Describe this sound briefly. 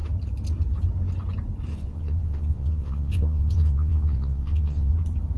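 Close chewing of a bite of breaded, fried mozzarella stick, with many small crunchy clicks, over a steady low hum.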